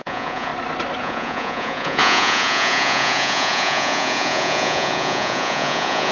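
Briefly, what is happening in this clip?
Scania CN113CLL city bus running, its drivetrain giving a rising whine.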